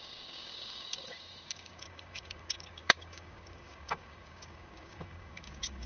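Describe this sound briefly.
Metal roller drive chain being handled and fed onto a motorcycle's rear sprocket: its links clink and rattle in bursts, among scattered clicks of metal parts.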